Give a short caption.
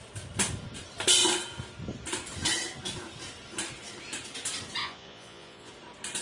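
Irregular metal clattering and rattling from a puppy's stainless wire cage and steel bowl.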